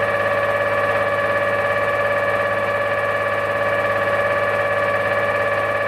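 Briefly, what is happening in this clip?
The coiled tubing unit's engine-driven hydraulic power pack runs steadily under pressure, with a constant whine of several steady tones over a low hum, while its P14 hydraulic pump is being set to neutral.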